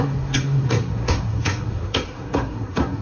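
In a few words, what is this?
hammer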